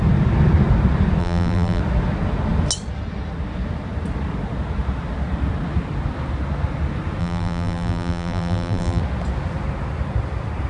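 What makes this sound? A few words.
golf club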